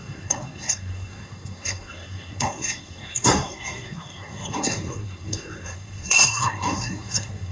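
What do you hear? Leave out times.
Utensil scraping and clinking against glass dishes as soft vanaspati shortening is scooped into a glass bowl.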